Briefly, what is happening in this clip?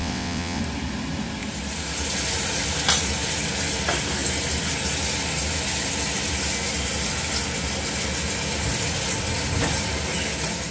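Pan of parsley sauce sizzling on the hob.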